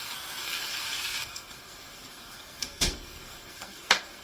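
Squid frying in a pan with a steady sizzle that drops off sharply about one and a half seconds in. Later come two sharp knocks about a second apart, the second the loudest.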